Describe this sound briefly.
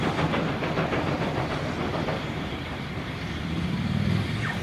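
Steam locomotive C22, a 1902 Beyer Peacock 2-6-0 tender engine, running with its carriages.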